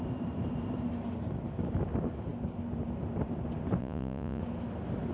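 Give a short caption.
Scania 164L 580's V8 diesel engine heard from inside the cab as the truck drives.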